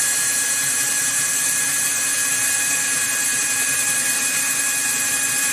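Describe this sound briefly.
Cordless drill turning a 3 mm diamond core bit, grinding a hole through fused glass: a steady motor whine over a grinding hiss.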